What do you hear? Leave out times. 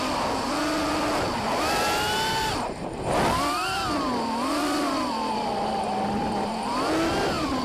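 Five-inch FPV racing quad's Emax RS2205 brushless motors and 5-inch props whining, the pitch swooping up and down with the throttle through fast passes.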